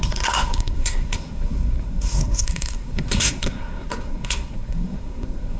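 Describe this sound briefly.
Scattered light clicks and clinks of small nail-art charms and stones being picked through and handled, a dozen or so short taps.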